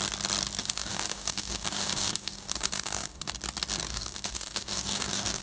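High-voltage arcing from a microwave-oven transformer burning a fractal path through wet wood: a dense sizzling crackle of sparks over a steady low mains hum.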